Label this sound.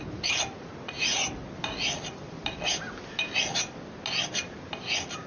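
file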